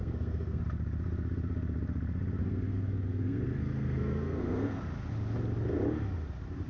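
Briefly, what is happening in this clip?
Off-road vehicle's engine running and revving on a muddy track, its pitch rising and falling again and again as the throttle is worked.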